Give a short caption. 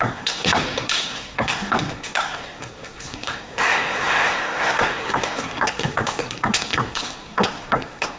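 Table tennis rallies: the celluloid ball clicking quickly back and forth off the bats and the table. Two stretches of audience applause fill the gaps between rallies.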